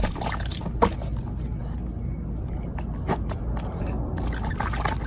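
Water splashing and sloshing in a small plastic tub as a corgi puppy paws at it: irregular sharp splashes over a steady low rumble.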